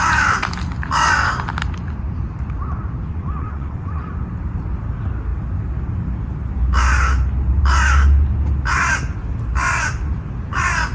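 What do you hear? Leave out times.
Harsh bird calls: three in quick succession.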